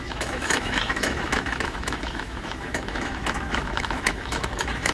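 Big-store ambience: a steady low hum with frequent irregular clicks and taps.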